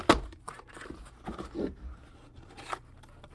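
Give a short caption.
Cardboard mail package being opened by hand: tape and cardboard tearing, paper crinkling and scraping, with many small knocks and clicks and a few longer rips.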